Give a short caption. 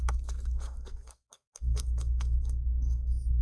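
Phillips PH0 screwdriver clicking and ticking as it turns out the screws of a laptop's bottom cover: many small, irregular clicks over a steady low hum.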